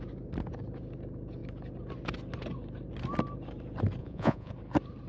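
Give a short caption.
Hands handling wiring connectors and plastic trim under a car's dashboard.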